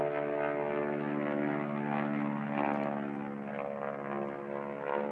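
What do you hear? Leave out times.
Propeller airplane flying aerobatics overhead, its engine note slowly rising and falling in pitch through the loops and dives.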